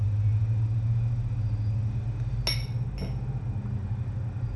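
Two short metallic clinks about half a second apart, a little past halfway, over a steady low hum.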